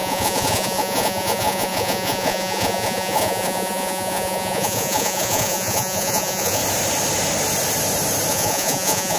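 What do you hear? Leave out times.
Airliner jet engine running steadily at idle during a ground run to check a newly replaced integrated drive generator. It is loud and even throughout.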